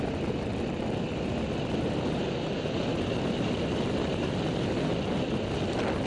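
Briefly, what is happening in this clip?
Off-road vehicle engine running steadily while riding a rough dirt track, mixed with wind and trail rumble on a helmet-mounted camera.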